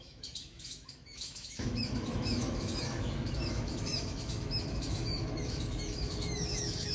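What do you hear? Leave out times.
Small birds chirping and twittering over and over in the trees.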